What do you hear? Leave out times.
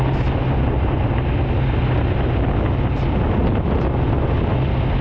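Royal Enfield Himalayan's single-cylinder engine running at a steady cruising pace, its speed shifting slightly now and then, under a constant rush of wind and wet-road noise. A few faint ticks come through now and then.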